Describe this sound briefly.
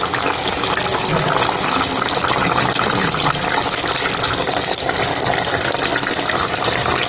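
Pot of chicken and vegetable broth simmering on a gas burner, a steady bubbling hiss, with a few light knocks as pieces of zucchini are laid into the pot.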